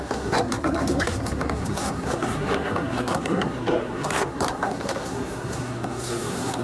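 Clicks and clanks of metal parts being handled as a commercial dryer's coin mechanism is pulled out and fitted back into its panel, over a steady low mechanical hum.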